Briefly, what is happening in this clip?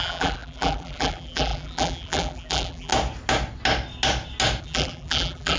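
A hammer tapping a socket to drive a Miata's pilot bearing into the crankshaft.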